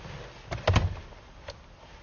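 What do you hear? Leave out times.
Kia Soul's power door lock actuators clunking as they respond to lock and unlock signals from a KD900 remote maker in simulate mode.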